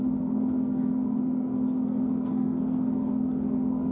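Class 158 diesel multiple unit on the move, heard from inside the passenger car: the underfloor diesel engine's steady, noisy drone with a strong constant hum, over the train's running noise.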